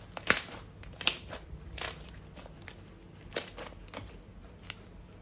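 Crunchy slime being handled and pressed, giving irregular crackling snaps, about six of them.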